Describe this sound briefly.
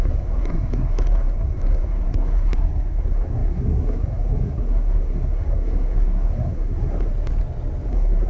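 Jeep Renegade driving on a dirt road: a loud, steady low rumble from tyres and engine, with a faint engine tone wavering slightly in pitch.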